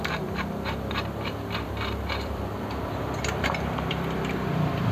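Small clicks and scrapes of fingers handling parts inside an opened car stereo head unit's sheet-metal chassis, over a low steady hum.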